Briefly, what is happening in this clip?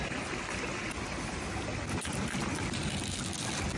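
A creek running steadily.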